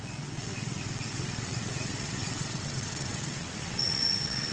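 Steady outdoor rumble and hiss, with no clear single source. About four seconds in, a thin, high, steady whistle-like tone starts and holds to the end.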